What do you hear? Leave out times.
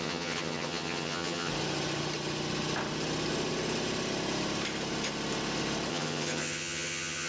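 Model railway exhibition hall ambience: a steady wash of background noise with a murmur of visitors' voices and train sounds from the layouts, including a few faint gliding tones.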